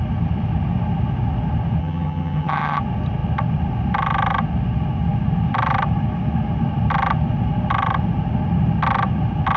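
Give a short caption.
Steady low rumble of engines.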